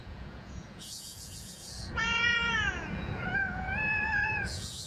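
Stray cat hissing, then giving a yowl that falls in pitch and a longer, drawn-out yowl held at one pitch, then hissing again near the end: a defensive warning at the camera held close to it.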